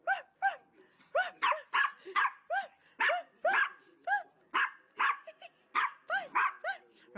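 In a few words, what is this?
dog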